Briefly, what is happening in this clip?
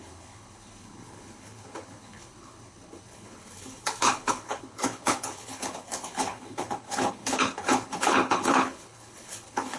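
Irregular metallic clinks, taps and knocks of hand tools and small parts against the bodywork of a Honda Spacy 125 scooter. Someone is trying to get free a loose screw that has dropped inside the body.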